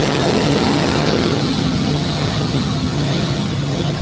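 A pack of dirt late model race cars running hard past and into a turn, their V8 engines a loud, continuous blended roar that eases slightly after a second or so as the field pulls away.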